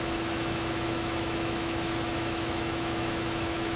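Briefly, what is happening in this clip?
Steady hiss with a constant electrical hum and a few faint steady tones, unchanging throughout: an empty audio track that carries only noise, with no game sound.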